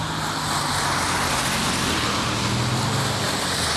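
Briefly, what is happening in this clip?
Road traffic: several cars passing one after another on a wet road.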